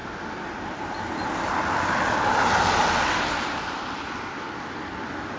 Soundscapes > Urban
A car driving by in Hervanta, Tampere. Some wind may be heard in the background. The sound was recorded using a Samsung Galaxy A25 phone
Car, field-recording, Drive-by